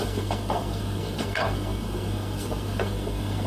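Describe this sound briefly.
Scattered small clicks and taps of hands handling and feeling around a petrol generator's frame.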